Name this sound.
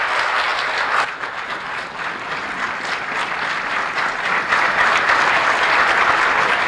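applause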